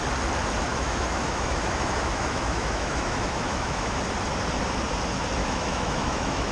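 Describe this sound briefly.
Water rushing over a small river weir.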